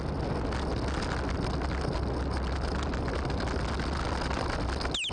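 Wind buffeting a bicycle handlebar camera's microphone while riding, a steady loud rumble with road noise under it. About five seconds in comes a brief high squeak, then a very short dropout.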